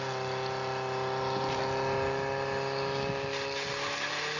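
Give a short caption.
Portable fire pump's engine running at high revs.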